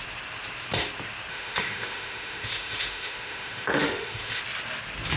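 Hard plastic trading-card holders set down one by one on a tabletop: a series of sharp clacks, the loudest about a second in and a double clack near four seconds.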